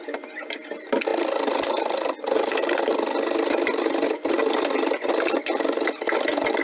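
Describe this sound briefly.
Vegetables grated on a stainless steel box grater over a wooden board: a run of rapid rasping strokes as a carrot is grated.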